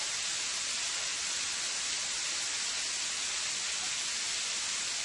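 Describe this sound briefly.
Thin marinated steaks frying in a skillet: a steady, unbroken sizzle.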